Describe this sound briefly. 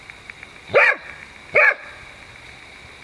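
Beagle barking repeatedly at a Dhaman rat snake it is facing down: about a dozen sharp barks in bursts of one to three.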